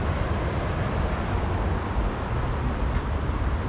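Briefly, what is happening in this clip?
Steady rushing of a rocky river's rapids, an even hiss with no breaks.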